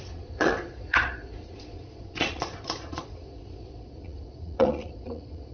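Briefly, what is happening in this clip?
Handling at a bathroom sink: a few sharp clicks and knocks as a foam-cleanser pump bottle is picked up and used.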